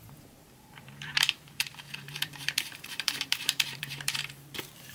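Hard plastic parts of a motion-activated sprinkler clicking and knocking as the motion sensor is fitted onto its small mounting bracket: a run of light, irregular clicks.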